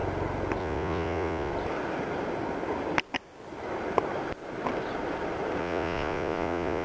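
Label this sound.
ambience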